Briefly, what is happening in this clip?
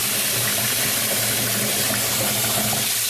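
Kitchen tap running hard into a stainless steel sink, pouring over cooked thin noodles in a steel colander as they are rinsed.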